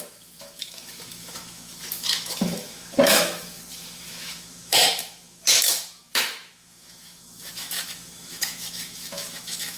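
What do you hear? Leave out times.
Kitchen knife chopping and cutting through a raw chicken's joints on a wooden cutting board.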